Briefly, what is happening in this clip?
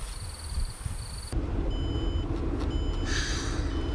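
Night insects outdoors.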